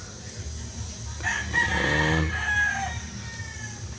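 A rooster crowing once, starting about one and a half seconds in and lasting about a second and a half, over a steady low rumble.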